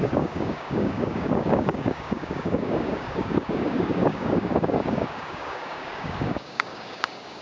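Wind buffeting the camera microphone in irregular gusts, starting abruptly and dropping away about six and a half seconds in, after which come two short sharp clicks.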